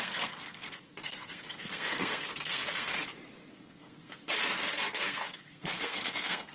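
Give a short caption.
Paper packing in a shoebox crinkling and rustling in irregular bursts as sneakers are lifted out and handled.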